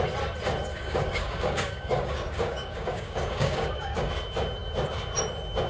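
Steady mechanical clatter in an even rhythm of about three beats a second, with a faint steady whine over it.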